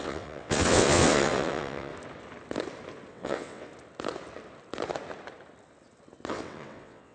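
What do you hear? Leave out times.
A 228-shot consumer fireworks cake (Katan Event box) firing.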